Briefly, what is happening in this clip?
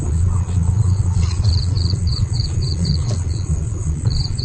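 Crickets chirping faintly.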